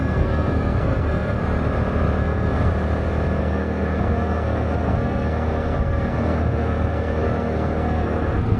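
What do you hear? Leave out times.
ATV engine running steadily under way at cruising speed.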